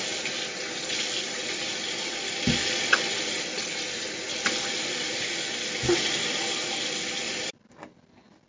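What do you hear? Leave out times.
Bathroom sink faucet running steadily while soap is rinsed off a face, with a few splashes from cupped hands.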